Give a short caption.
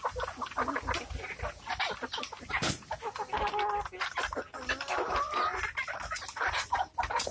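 A backyard flock of Rhode Island Red and White Leghorn chickens clucking throughout.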